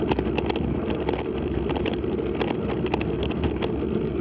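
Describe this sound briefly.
Mountain bike rolling over a gravel dirt track: a steady rumble from the tyres and the vibrating camera mount, peppered with many small clicks and rattles.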